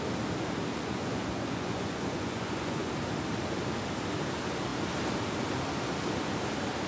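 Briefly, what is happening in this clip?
Ocean surf breaking and washing up the shore: a steady rushing wash of noise that swells a little now and then.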